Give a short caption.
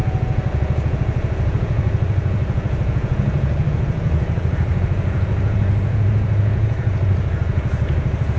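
Motor vehicle engine running steadily.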